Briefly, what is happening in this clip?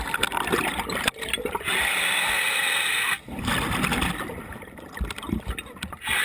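Underwater scuba breathing through a regulator: a slow cycle of bubbling, gurgling exhalation broken by brighter, hissing rushes, about four breaths.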